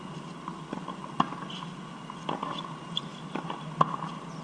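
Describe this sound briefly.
Tennis rally on a hard court.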